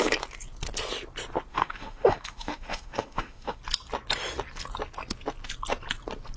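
A person biting and chewing whole octopus close to a clip-on microphone: a run of short wet smacks and clicks from the mouth as the tentacles and body are bitten and chewed.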